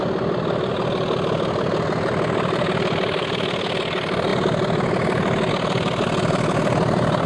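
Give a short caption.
BR Class 24 diesel locomotive D5061, with its Sulzer six-cylinder engine, working as it hauls a passenger train past, growing louder as it draws near.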